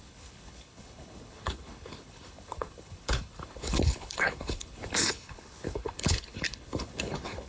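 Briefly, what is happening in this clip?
Footsteps crunching over dry leaves and twigs on a forest trail: an irregular run of crunches and snaps.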